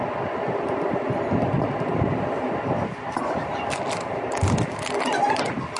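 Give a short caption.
Light clicks and knocks of kitchenware being handled on a table, against a low room hum.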